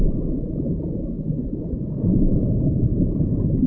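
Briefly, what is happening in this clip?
Muffled underwater rumble heard through an underwater camera's microphone beneath lake ice.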